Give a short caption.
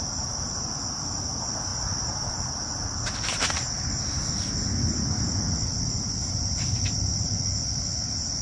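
Crickets trilling steadily while low rumbles of distant thunder swell and fade several times.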